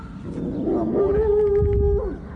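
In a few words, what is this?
dog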